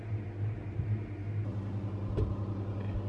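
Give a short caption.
Steady low electrical hum of a running kitchen appliance.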